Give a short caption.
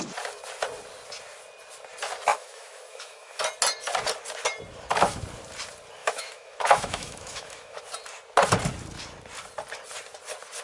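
Chopped straw being scooped from a plastic tub and packed down into a wire-mesh basket with a long-handled tool: irregular rustling with frequent knocks and clinks of the tool against the tub and the wire mesh.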